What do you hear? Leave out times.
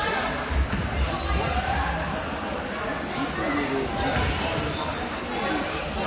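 A basketball bouncing on a hardwood court in a large, echoing gym, mixed with voices from players and the crowd.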